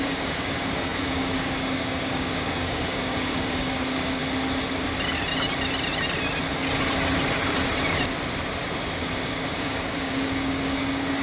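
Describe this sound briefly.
Airbus A320 flight deck in flight: a steady rush of airflow and air-conditioning noise with a constant low hum.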